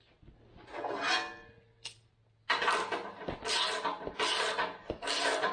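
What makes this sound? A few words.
metal pivot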